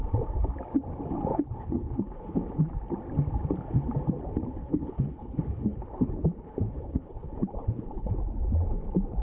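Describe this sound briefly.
Muffled underwater sound of shallow sea water heard through a submerged microphone: a dense low sloshing and gurgling full of small pops, with a steady hum throughout.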